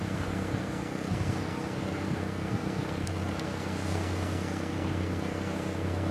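Steady low mechanical hum with a constant pitch, under an even outdoor hiss.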